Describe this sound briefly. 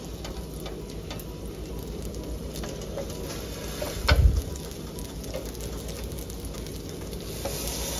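Bread rolls, spread side down, sizzling softly as they toast on a hot griddle pan.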